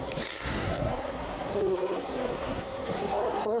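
TIG (argon) welding arc on a car body's steel roof-pillar edge, filling pinholes left by an earlier dent-pulling repair so they won't trap air and blow out under paint. A hiss starts about a third of a second in, then a steady noisy buzz.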